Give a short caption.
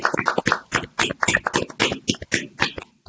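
Applause from several video-call participants clapping into their own unmuted microphones.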